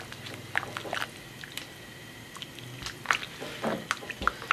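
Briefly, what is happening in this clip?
Metal ladle stirring a wok of lomi noodle soup: irregular clinks and scrapes of the ladle against the pan with the broth sloshing.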